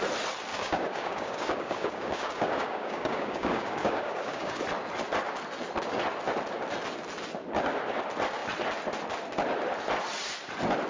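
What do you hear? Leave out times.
Fireworks going off in a dense, unbroken barrage of rapid cracks and pops.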